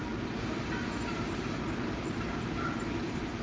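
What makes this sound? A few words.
boat engine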